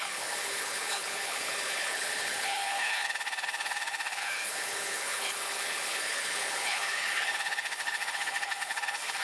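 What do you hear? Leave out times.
Handheld router starting up.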